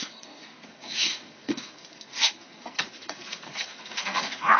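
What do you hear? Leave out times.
Lakeland terrier whimpering and yipping.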